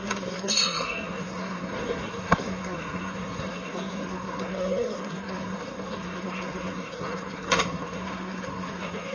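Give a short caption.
JCB 3DX backhoe loader's diesel engine running steadily as the backhoe digs through mud and weeds, with a few sharp knocks and clanks from the arm and bucket scattered through.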